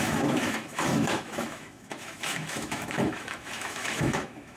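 Cardboard box rustling and scraping as a BMX bike is pulled up out of it, with a few sharp knocks of the bike against the box.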